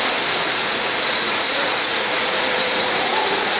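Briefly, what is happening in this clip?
Billet continuous casting machine in operation: a steady, loud hiss-and-roar of plant noise with a steady high whine on top.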